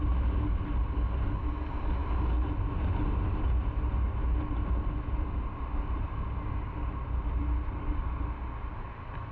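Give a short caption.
Motorcycle riding along a road: engine running under a heavy low rumble of wind and road noise.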